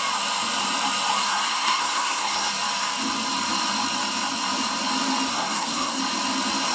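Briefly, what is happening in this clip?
CNC router spindle running steadily with a high whine while its engraving cutter works into a brass ring.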